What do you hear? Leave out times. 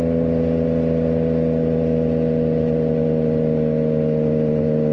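Triumph Trident 660's inline three-cylinder engine through an SC Project aftermarket exhaust, heard from the rider's seat. It cruises steadily in sixth with the revs slowly falling.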